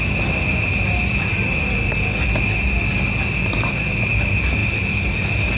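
A steady, unbroken high trill of crickets, with a low hum underneath and a few faint taps of a felt-tip marker on paper.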